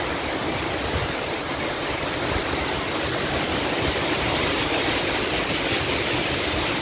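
Severe thunderstorm wind blowing hard through trees as a steady rushing noise, with a rumble of gusts buffeting the microphone. A short sharp click comes near the end.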